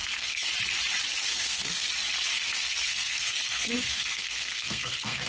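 Coated fish fillets frying in hot oil in a frying pan: a steady sizzle with dense crackling spatter.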